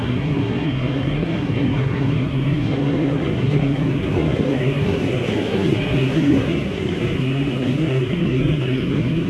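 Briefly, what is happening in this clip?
Road traffic on a busy city street.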